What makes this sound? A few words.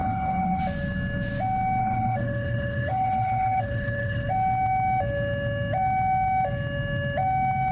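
level crossing siren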